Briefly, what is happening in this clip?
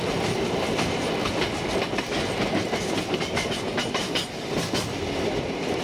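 785 mm narrow-gauge diesel train running along the line: a steady rumble and rattle of the wheels on the rails, with the locomotive's engine.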